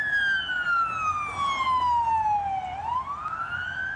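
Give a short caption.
Police siren wailing in a slow rise and fall of pitch: up, a long sweep down.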